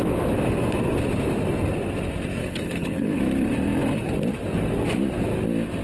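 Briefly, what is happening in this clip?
Dirt bike engine running under load, its pitch rising and falling again and again as the throttle opens and closes through gear changes on rough trail.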